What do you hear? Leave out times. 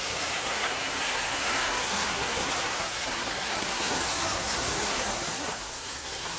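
Sea waves washing onto a rocky shore, the wash swelling and easing, with wind buffeting the microphone.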